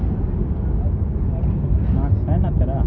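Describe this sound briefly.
Steady low road rumble of a vehicle driving along a paved road.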